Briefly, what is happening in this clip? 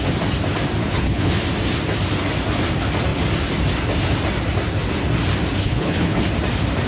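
Covered goods wagons of a long freight train rolling past at speed: a steady, loud rumble of steel wheels on the rails, with a clatter of wheels over the rail joints.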